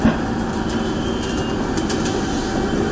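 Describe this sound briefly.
Toei 5300 series electric train pulling away from a stop, heard from the driver's cab.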